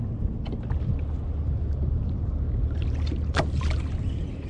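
Low, steady wind rumble on the microphone and water slapping against a plastic kayak hull on choppy sea. A single sharp knock comes about three and a half seconds in.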